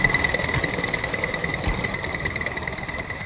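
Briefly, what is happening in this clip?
Aster Lion live-steam model locomotive running: fast ticking exhaust beats and wheel clatter over a steady high-pitched hiss.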